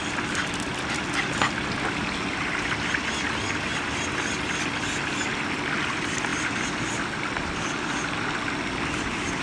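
Steady background hum and hiss, with a few faint clicks near the start.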